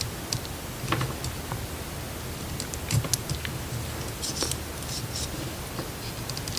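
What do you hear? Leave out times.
Light clicks and taps of laser-cut plywood model parts being handled as a thin wire is threaded through the wooden axle assembly.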